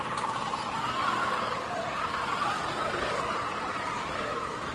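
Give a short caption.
1/10-scale Axial SCX10 III RC crawler driving through mud and water: wet splashing and churning from the tyres, with scattered sharp clicks and knocks.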